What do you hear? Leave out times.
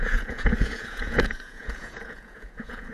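Ice skate blades scraping and carving on a downhill ice track, heard close up from a camera worn by the skater at speed, with a steady low rumble of wind on the microphone. A few short, sharp knocks stand out.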